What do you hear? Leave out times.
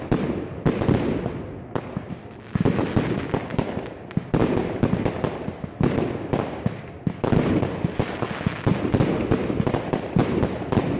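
Aerial fireworks firing in quick succession: a dense run of bangs and crackling bursts, in loud clusters with only short lulls.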